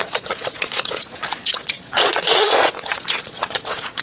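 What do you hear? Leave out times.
Close-miked wet eating sounds: biting and sucking braised meat off a bone, with many small chewing and lip-smacking clicks.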